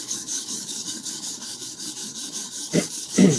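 Stainless steel Henckels santoku blade stroked rapidly back and forth on a coarse whetstone: an even, rhythmic scraping as the tip is worked to raise and flip the burr. Two short low sounds cut in about two and a half seconds in, the second the loudest.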